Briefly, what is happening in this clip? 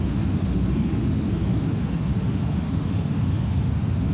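Steady outdoor background noise: a low, fluctuating rumble with a continuous high-pitched drone above it.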